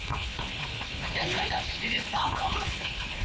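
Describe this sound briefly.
Boys shouting and calling out in short bursts during a game of football on a dirt yard, with a few sharp knocks of a rubber ball being kicked.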